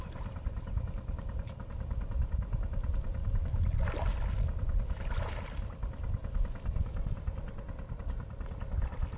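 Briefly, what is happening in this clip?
Legs wading through waist-deep river water, with irregular sloshing and splashing over a steady low rumble.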